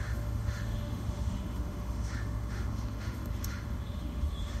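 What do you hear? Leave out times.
Crows cawing faintly in the background over a steady low hum, with a few light metal clicks from a pick nudging valve keepers into place on a valve spring retainer.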